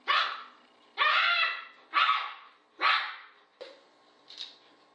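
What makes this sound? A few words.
dog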